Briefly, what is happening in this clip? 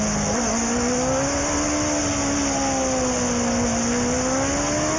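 OMS 2000M single-seater hillclimb car's engine under full racing load, heard onboard. Its pitch climbs with the revs to about 11,000 rpm and drops back at each gear change.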